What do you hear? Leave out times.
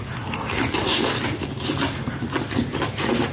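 Close-up wet chewing and biting of a mouthful of soft steamed vegetables and mushrooms.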